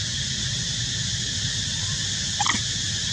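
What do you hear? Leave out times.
Steady high-pitched insect chorus of a tropical forest.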